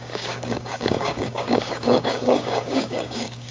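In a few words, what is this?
hoof rasp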